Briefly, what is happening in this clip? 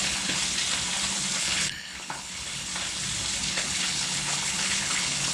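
Steady sizzle of fish frying in butter in a pan, with a spoon working potato salad out of a stainless steel bowl.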